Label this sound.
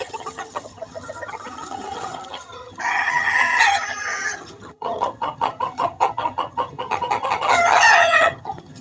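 rooster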